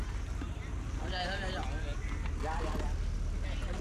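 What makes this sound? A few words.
boat engine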